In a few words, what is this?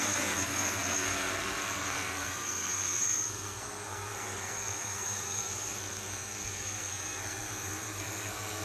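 drone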